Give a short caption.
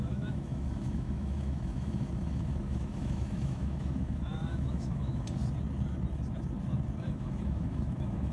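Twin-burner Devil Forge propane gas forge burning with a steady low rumble.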